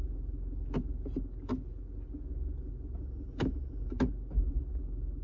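Toyota 1GD-FTV 2.8-litre four-cylinder turbodiesel idling, heard inside the cabin, with several sharp clicks from the automatic gear selector being moved and a low thump about two-thirds of the way through. The thump is the harsh jerk of the automatic transmission engaging drive, a fault the owner expects the transmission software update to fix.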